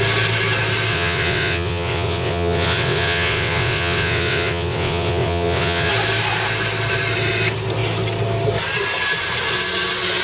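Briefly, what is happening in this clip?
Robotic automatic screwdriver fed by a Quicher NJR screw feeder, driving screws one after another.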